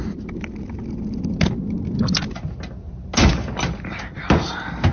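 Metal tools and carburetor parts clinking and knocking on a steel workbench as a wrench is set onto a fitting of a Rochester two-jet carburetor. A few light clicks come first, then a sharp metal knock about three and a half seconds in, and two smaller ones about a second later.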